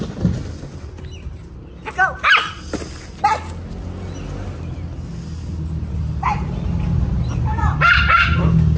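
Small dogs barking in short bursts of sharp yaps: a cluster about one and a half to three and a half seconds in and another around seven and a half seconds in, over a low rumble that grows toward the end.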